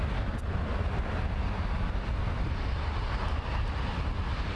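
Airliner jet engines running on the runway, a loud steady roar heaviest in the low rumble.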